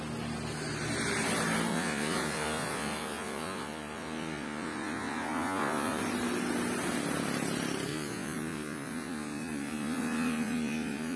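Road traffic: cars and motorcycles driving past, their engines swelling and fading several times over a steady hum of tyres and traffic.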